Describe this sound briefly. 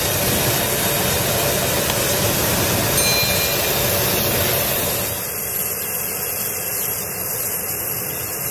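A-10C Thunderbolt II's twin TF34 turbofan engines running.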